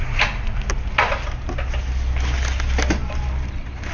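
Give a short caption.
Light clicks and knocks of a newly unboxed Modern M3700B 7-inch aluminium-cutting miter saw being handled and set up by hand.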